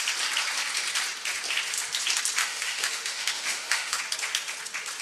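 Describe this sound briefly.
Audience applauding with many hands clapping.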